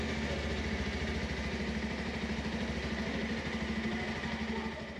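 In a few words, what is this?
motorcycle engine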